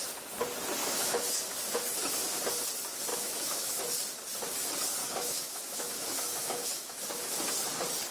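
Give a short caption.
Automatic chain-making machine running, bending wire into links.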